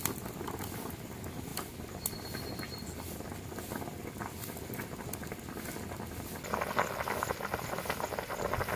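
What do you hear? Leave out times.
Chicken curry simmering in its pot after the water has gone in.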